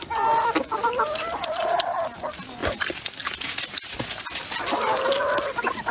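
Chickens clucking in a few short calls, over close-miked chewing and mouth clicks from someone eating a piece of pork.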